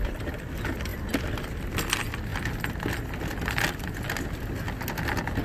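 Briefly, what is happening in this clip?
A scooter rolling along a wooden pier deck: a steady low rumble with scattered rattles and clicks.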